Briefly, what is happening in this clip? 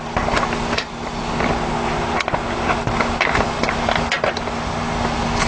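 Irregular light clicks and knocks of handling and tools under the hood, over a steady low hum.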